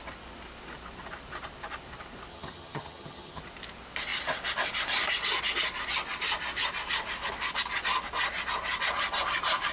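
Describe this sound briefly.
Sponge ink dauber scrubbed along the edges of a manila file folder, making a rapid run of dry, raspy strokes on the paper.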